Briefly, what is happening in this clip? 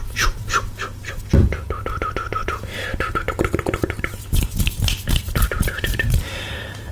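Fast, close whispering into a microphone.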